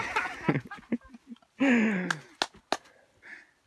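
A man's excited, breathy exclamations and laughter, then a few sharp snaps of twigs and pine branches breaking as he pushes through a tree, about two and a half to three seconds in.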